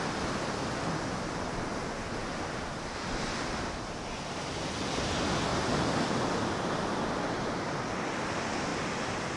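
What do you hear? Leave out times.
Ocean surf breaking on a sandy beach.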